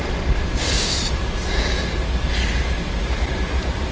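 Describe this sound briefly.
Steady low wind rumble on the microphone and tyre hiss from a bicycle riding along.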